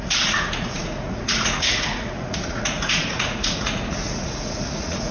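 Aerosol can of Rust-Oleum matte clear enamel: the mixing ball clacks inside the can in a string of sharp knocks as it is shaken, then a steady spray hiss starts about three and a half seconds in as the clear coat goes onto the fuel tank.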